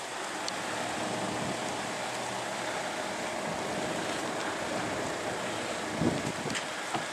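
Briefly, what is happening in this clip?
Steady outdoor hiss with scattered sharp clicks.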